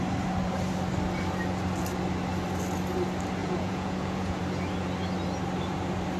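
A steady low hum with an even hiss, like a running motor or electrical hum, and a few faint clicks.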